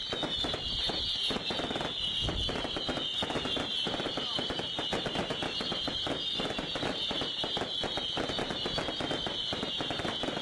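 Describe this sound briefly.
Fireworks display going off in a rapid, continuous run of crackling bangs.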